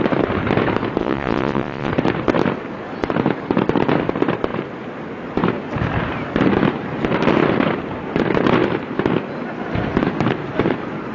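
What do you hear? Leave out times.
Fireworks bursting in quick succession.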